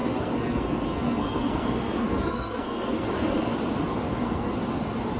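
N700-series Shinkansen train pulling out of the platform: a steady rumbling rush of its cars rolling past, with a few faint high tones above it.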